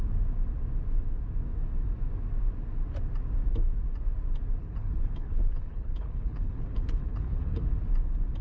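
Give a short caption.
A car driving on city streets: a steady low rumble of engine and road noise.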